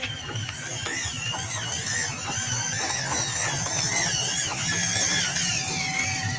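WPL D12 RC pickup truck's small electric motor and gearbox whining as it crawls through grass and dirt, the pitch rising and falling with the throttle.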